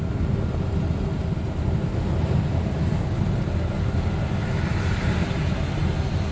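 Steady low road and engine rumble of a car cruising at highway speed, heard from inside the cabin.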